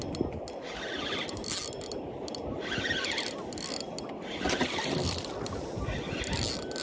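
Spinning reel being cranked to wind in line and retrieve a lure, its gears turning.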